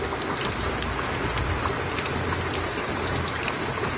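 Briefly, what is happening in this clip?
Steady rain falling, an even hiss with many small drop clicks scattered through it.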